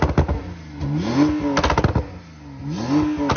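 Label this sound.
car exhaust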